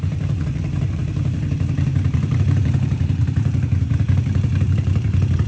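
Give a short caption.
Moto Guzzi V7 Stone's air-cooled transverse V-twin idling steadily through an aftermarket exhaust.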